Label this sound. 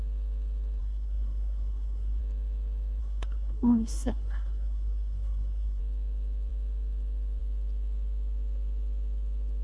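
mains hum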